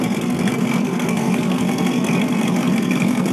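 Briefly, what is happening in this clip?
Chevrolet Silverado's engine idling through a side-exit exhaust with a lopey idle, sounding almost as if it has a cam in it, just after the engine computer has been reset.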